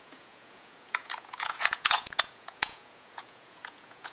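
Plastic clicks and snaps from a 110 pocket camera's film door being shut and latched: a quick cluster of sharp clicks with a short scrape about a second in, then a few lighter ticks.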